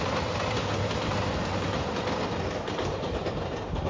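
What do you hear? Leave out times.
Nanpu limited express diesel train passing: its engine drone grows louder.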